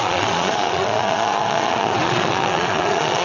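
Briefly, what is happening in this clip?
Several demolition derby cars' engines revving at once, their pitches rising and falling over and over as the cars accelerate and back off.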